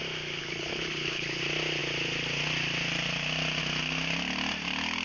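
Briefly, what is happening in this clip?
Quad bike (ATV) engine running and revving as it pushes through deep mud and water, its pitch rising and falling under throttle.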